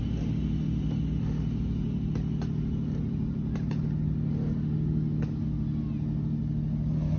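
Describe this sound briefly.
Engines of several sports cars running as they crawl past in a line: a steady low rumble that holds even throughout.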